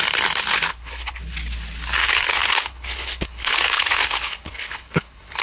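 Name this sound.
floral foam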